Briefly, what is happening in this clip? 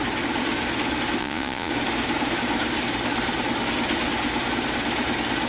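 Movie projector running steadily, its motor and film transport making a continuous mechanical sound.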